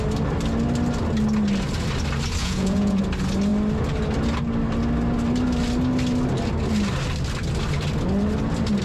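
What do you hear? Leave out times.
Rally car engine running hard.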